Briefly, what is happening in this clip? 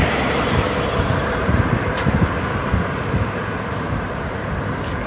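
Passing road traffic.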